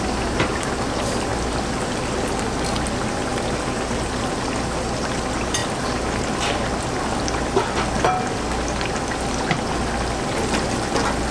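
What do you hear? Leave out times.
Breaded cutlets deep-frying in hot oil: a steady, dense sizzle over a low hum.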